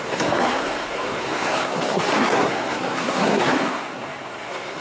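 Small sea waves washing on the shore, swelling and easing, and fading down near the end.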